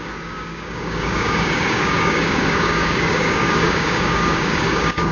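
Heavy diesel engines of a crawler bulldozer and the mud-stuck tanker semi truck it is pushing, growing much louder about half a second in as they work under full load. A reversing alarm beeps steadily, a bit more than once a second.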